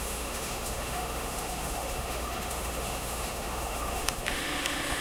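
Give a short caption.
Aquarium water bubbling and trickling: a steady running-water noise with a few faint clicks.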